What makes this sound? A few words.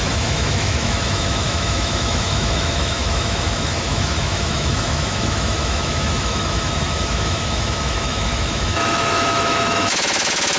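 machine gun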